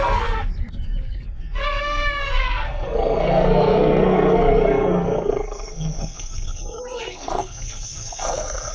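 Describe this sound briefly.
Wild Asian elephants calling.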